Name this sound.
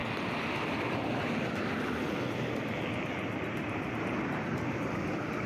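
wind noise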